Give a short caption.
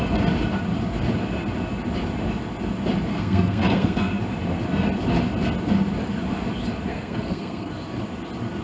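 Blackpool 'Millennium' double-deck tram 707 running along street track, heard from the driver's cab: a steady rumble of motors and wheels that swells and eases.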